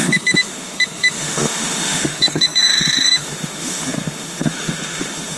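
Handheld metal-detecting pinpointer beeping as it is passed over a clump of dug soil. It gives several short beeps, then a held tone for under a second about two and a half seconds in, the sign that it is right over a metal target. Soil crumbles and rustles between the beeps.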